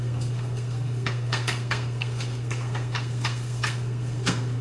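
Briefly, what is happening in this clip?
A steady low hum.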